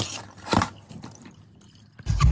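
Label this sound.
colander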